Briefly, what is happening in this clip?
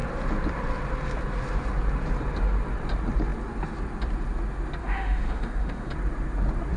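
Steady engine drone and road noise heard inside a moving car.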